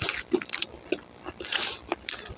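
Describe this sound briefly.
Mouth sounds made right against a clip-on microphone: irregular wet clicks, smacks and crunchy chewing-like crackles from the lips and tongue, coming in quick clusters.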